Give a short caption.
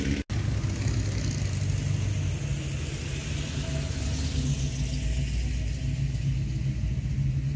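Classic cars driving past in a procession, their engines making a steady low rumble.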